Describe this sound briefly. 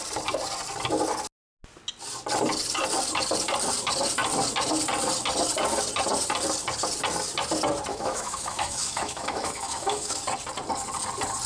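Petoi Bittle robot dog walking on a wooden tabletop: its small servo motors whir and buzz while its plastic feet tap rapidly on the boards, a dense, fast clatter of ticks.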